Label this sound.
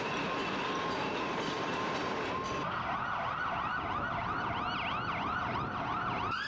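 police siren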